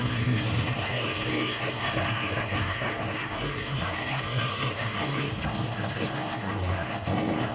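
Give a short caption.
Tractor-driven wheat thresher running steadily under load as sheaves are fed through it. It makes a loud, even mechanical din with a low engine drone beneath.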